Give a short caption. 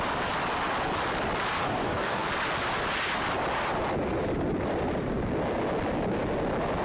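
Loud, steady wind rushing over the microphone of a camera carried on a motorcycle moving at highway speed, with the road and vehicle noise under it.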